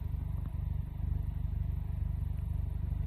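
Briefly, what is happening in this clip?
Alfa Romeo Giulietta QV's turbocharged 1750 four-cylinder, remapped for overrun burble and pops, gives a last sharp crack from the exhaust as the revs drop away.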